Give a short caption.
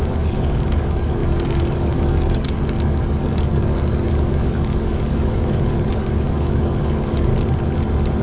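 Steady cabin drone inside a Mitsubishi Fuso Aero Ace coach cruising on an expressway: a low engine and road rumble with a few steady hums layered over it.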